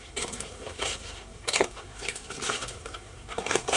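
Eating sounds: someone biting and chewing barbecue ribs, with an irregular run of short sticky clicks and smacks.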